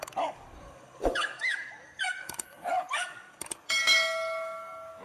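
Hunting dogs yelping and barking in a run of short, excited calls. About three and a half seconds in, a loud ringing tone sets in and slowly fades, like a struck bell.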